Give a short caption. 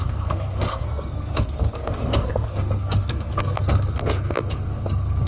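Small solar-powered boat underway.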